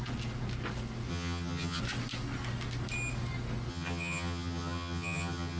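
Electric treadmill motor running with a steady hum at about 4 miles per hour, with a Cardigan Welsh Corgi's claws ticking lightly on the belt. From about halfway, short high beeps repeat roughly once a second.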